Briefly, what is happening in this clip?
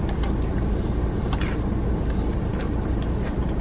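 A person biting into and chewing a cheesy jalapeño Mexican pizza.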